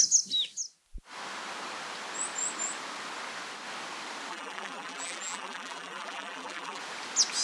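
A Japanese tit singing its repeated falling notes, cut off about half a second in. After a brief gap, a varied tit gives short, very high, thin calls over steady outdoor hiss: three quick notes, then two more a few seconds later. A brief louder high sound comes near the end.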